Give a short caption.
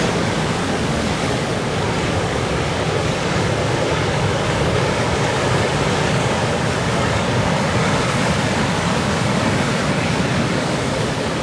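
Ocean surf breaking and washing over rocks.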